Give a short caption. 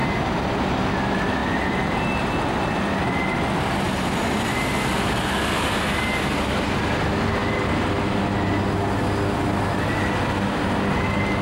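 Busy street traffic with electric trolleybuses stopping and moving off.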